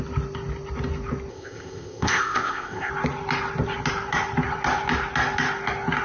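Metal spoon stirring a watery spice and tomato-paste mix in a ceramic mug, clinking against the inside of the mug to dissolve the paste. The stirring is soft at first; about one and a half seconds in it turns to quick, uneven clinks, about three or four a second.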